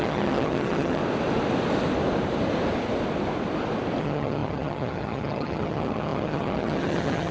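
Ocean surf washing steadily, with wind noise on the microphone.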